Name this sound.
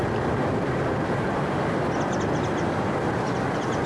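jet airliner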